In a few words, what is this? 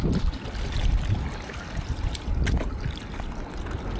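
wind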